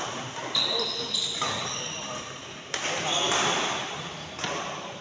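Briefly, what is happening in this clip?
Badminton rally: repeated sharp racket strikes on the shuttlecock, with short high squeaks of court shoes on the mat between them.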